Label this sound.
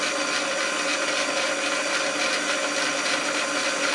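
stand mixer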